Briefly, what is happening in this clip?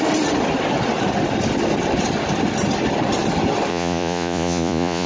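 Steady low rumble of vehicle traffic over a background hiss.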